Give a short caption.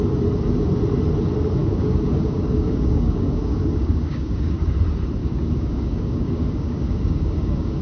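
Cabin noise of a Boeing 737-500 taxiing after landing: a steady low rumble from its CFM56 engines at taxi power and the rolling airframe.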